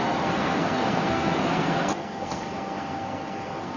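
Steady machine hum and noise with a constant high whine running through it, dropping somewhat in level a little past halfway.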